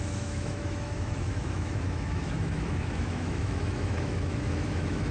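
Steady low rumble of woodworking factory machinery running, with a faint high whine that fades out about a second in.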